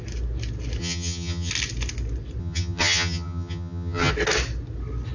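Clear plastic blister tray crackling and clicking under the fingers as a small 1/6-scale pocket watch on a chain is worked out of it, with a few sharp plastic snaps.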